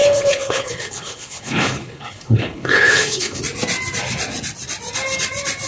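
Small blade scraped back and forth across a knitted cut-resistant glove, a faint repeated rubbing scrape; the glove fabric does not cut through. A short light knock about two seconds in.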